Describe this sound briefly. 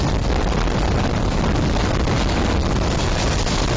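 Wind buffeting the microphone over the steady running noise of an express train, heard from aboard at speed.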